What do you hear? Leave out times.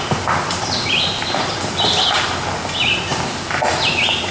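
Woodland songbirds singing in short chirpy phrases, over scattered crunches and knocks of loose rock on the trail.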